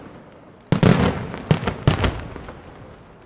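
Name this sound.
fireworks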